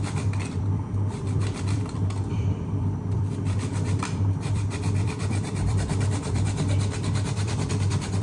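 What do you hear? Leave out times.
Nutmeg being grated on a fine metal hand grater: a quick, steady run of short scraping strokes, with a low steady hum underneath.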